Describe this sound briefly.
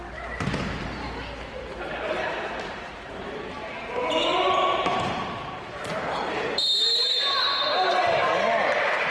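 Basketball being dribbled and bounced on an indoor court during play, with players' and spectators' shouts, all echoing in a large sports hall.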